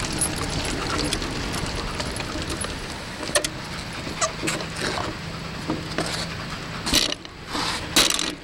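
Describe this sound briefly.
Mountain bike rolling slowly over paving stones.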